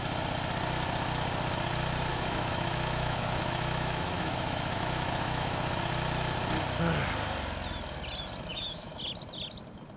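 Push lawn mower engine running steadily, heard through a sound system from a video on a show screen. About six and a half seconds in, its pitch shifts and it fades away, and a few high chirps follow near the end.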